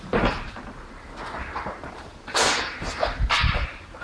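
A few short knocks and scuffs with quiet gaps between them, the loudest about two and a half seconds in and another a second later.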